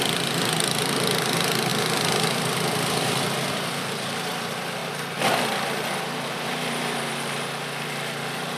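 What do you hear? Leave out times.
Poulan Pro PP521ES snowblower's 136cc single-cylinder four-stroke engine running steadily while it clears snow.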